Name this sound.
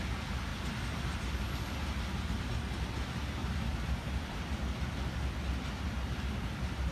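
freight train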